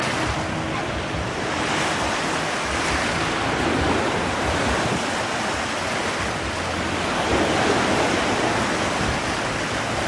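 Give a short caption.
Sea surf washing in the shallows, an even rushing noise that swells louder a few times as waves come through.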